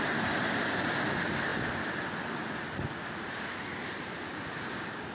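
Hurricane wind and rain: a steady rush of noise that slowly eases, with wind buffeting the microphone. A brief knock about three seconds in.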